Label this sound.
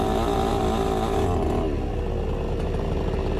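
chainsaw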